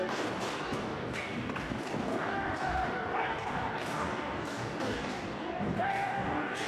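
Ball hockey play on a plastic tile sport court: repeated sharp clacks and thuds of sticks and the ball striking the court and one another, with players shouting.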